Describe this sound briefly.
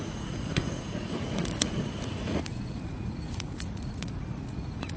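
Hand-held gas torch on a small gas canister hissing steadily as it lights a pile of dry kindling, with a few sharp snaps from the twigs catching.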